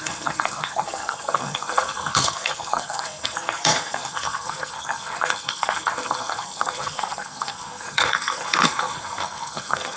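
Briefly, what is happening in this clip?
Fish soup simmering in a wok, a steady light bubbling and crackle of the broth. A few sharp clicks stand out.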